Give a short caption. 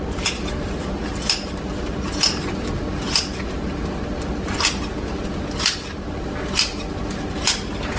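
Metal kitchen shears snipping through the plastic packaging of salmon fillets.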